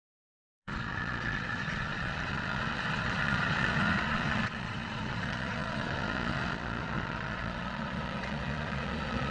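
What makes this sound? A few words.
tractor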